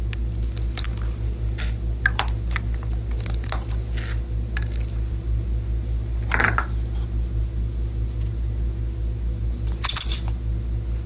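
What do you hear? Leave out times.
Small plastic containers of slime add-ins, such as sprinkles and glitter, being handled, opened and scraped.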